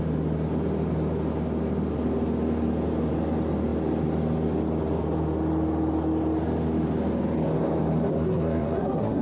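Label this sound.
light aircraft engine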